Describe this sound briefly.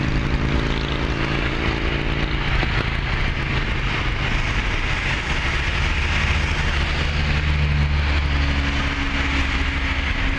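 Boeing 737 turbofan engines running on the runway: a steady jet drone with several humming tones that shift in pitch as the engines spool up and the airliner rolls for takeoff.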